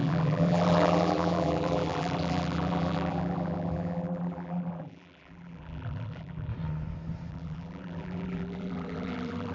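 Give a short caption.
Nissan 200SX race car engine on a slalom run, revving up and dropping back again and again as the driver accelerates and lifts between gates.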